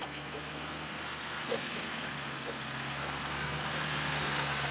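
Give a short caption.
A four-wheel drive's engine labouring slowly up a rocky creek bed.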